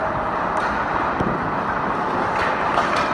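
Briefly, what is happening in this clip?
Ice hockey practice on rink ice: a steady rush of skates and rink noise, broken by several sharp clacks of sticks and pucks.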